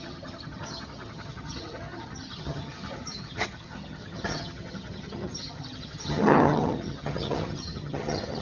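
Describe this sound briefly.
Small birds chirping in short, repeated high notes, with a few faint clicks.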